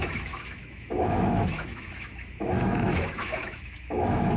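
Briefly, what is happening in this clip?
Avanti top-load washing machine agitating a load in water.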